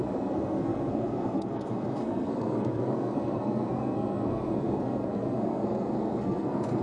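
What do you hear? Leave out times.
Steady cabin noise inside a Fokker 100 airliner climbing after takeoff: its two rear-mounted Rolls-Royce Tay turbofans running and air rushing past the fuselage, an even low rumble with a faint thin whine above it.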